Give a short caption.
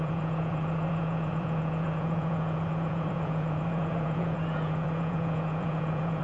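Diesel locomotive engine idling steadily, a constant hum with one strong low tone.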